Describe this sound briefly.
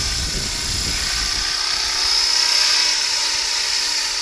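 Align T-Rex 500 flybarless electric RC helicopter in hover flight: a steady high-pitched whine from its motor and drivetrain over the rotor noise, wavering slightly in pitch as the throttle and blade loading change.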